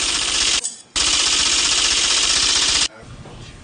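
A dense, rapid clattering rattle in two bursts, the first about a second long and the second about two seconds, each cutting off suddenly.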